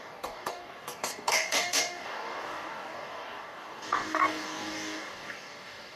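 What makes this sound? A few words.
dishes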